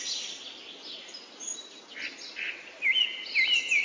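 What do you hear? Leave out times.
Birds chirping and singing in quick, high trills.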